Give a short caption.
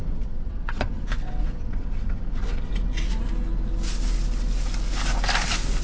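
Truck engine idling steadily in the cab, with scattered light clicks and rustles from a plastic bento container and chopsticks being handled.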